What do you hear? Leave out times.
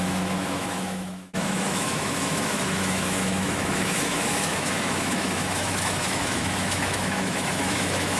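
Kubota rice combine harvester's diesel engine running steadily under load as it cuts and threshes rice, with the threshing machinery adding a rough mechanical noise.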